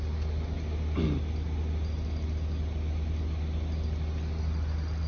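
Steady low rumble of background noise, with a short falling sound about a second in.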